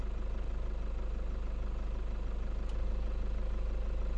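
Vehicle engine idling steadily with an even low pulse.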